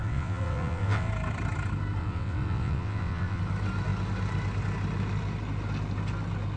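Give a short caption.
JCB 3DX backhoe loader's diesel engine running steadily under hydraulic load as the backhoe arm swings and digs.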